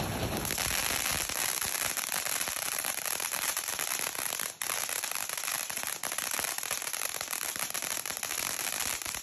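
Ground fountain firework crackling: a dense, rapid stream of small pops over hissing sparks, which sets in about half a second in. There is a brief break near the middle.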